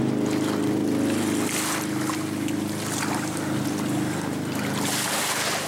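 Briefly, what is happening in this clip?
Jet boat running fast past the shore.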